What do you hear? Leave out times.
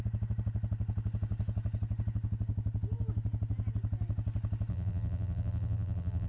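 ATV engine idling, a steady, even, rapid pulse of firings that does not change.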